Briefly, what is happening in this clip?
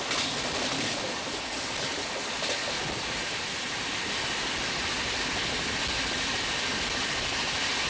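A passenger train running along the track, heard from on board: a loud, steady rumble and rush of wheels on rails, with occasional knocks.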